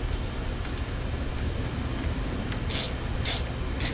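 Hand socket ratchet clicking in short strokes as a bolt is tightened: a few faint clicks in the first second, then three louder ratcheting strokes in the last second and a half.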